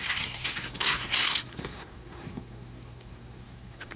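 Pages of a study Bible being turned by hand: two papery rustles in the first second and a half, then a few faint soft touches.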